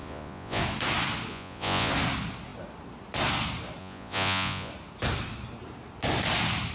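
Boxing gloves smacking into focus mitts: about nine sharp hits, some in quick one-two pairs, each ringing on briefly in an echoing room.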